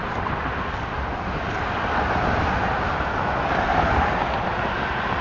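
Steady road-traffic noise from a busy multi-lane highway below, swelling slightly about halfway through as vehicles pass.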